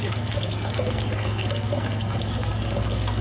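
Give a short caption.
Tap water running in a steady stream into a metal bowl of dressed quail, with light splashing as hands rinse the birds in it. A steady low hum runs underneath.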